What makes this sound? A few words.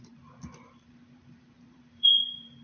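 computer keyboard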